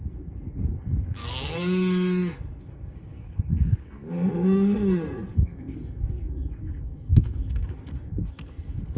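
Red deer stag roaring in the rut, two long roars about three seconds apart, the second slightly rising and then falling in pitch. The roar is a rutting stag's first line of defence of his harem against a rival.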